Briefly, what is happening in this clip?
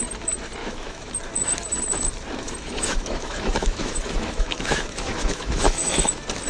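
Mountain bike clattering over a rough, stony jeep track: irregular knocks and rattles, with wind rumbling on the action camera's microphone.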